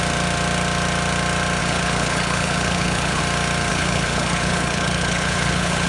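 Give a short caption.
Yamaha gas-powered pressure washer running steadily under load while the wand sprays water onto the car.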